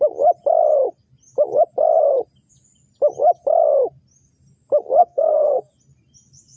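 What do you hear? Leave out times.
Spotted dove cooing in repeated short, low coos.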